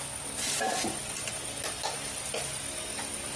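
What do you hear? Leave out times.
Knocks, clinks and plastic rustling as metal cans are taken out of a plastic bag and handled on a concrete floor.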